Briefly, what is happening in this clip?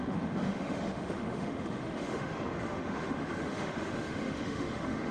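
Freight cars (tank cars, flatcars and covered hoppers) rolling past at close range: a continuous rumble of steel wheels on rail with rapid clicks over the rail joints.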